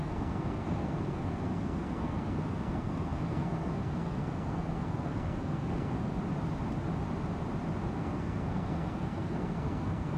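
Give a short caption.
Steady cabin noise inside a Boeing 777-300ER airliner in flight: an even, unchanging rush of engine and airflow noise, heaviest in the low range.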